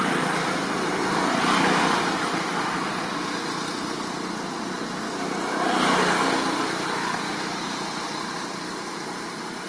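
Vehicles passing, a rushing noise that swells and fades twice, about one and a half seconds in and again about five and a half seconds in.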